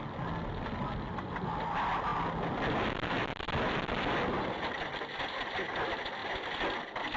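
Car driving noise, engine and tyres, heard from inside the cabin. It swells loudest about three to four seconds in, with a few sharp knocks along the way.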